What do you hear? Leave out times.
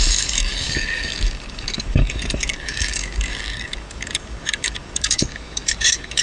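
Zipline trolley pulley running along a steel cable.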